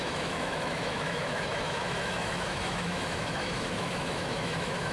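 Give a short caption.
Empty coal hopper cars rolling past: a steady rumble and rattle of steel wheels on the rails.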